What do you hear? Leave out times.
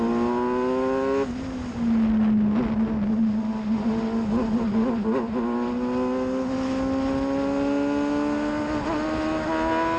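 F1000 open-wheel race car's 1000 cc motorcycle-derived engine at racing speed.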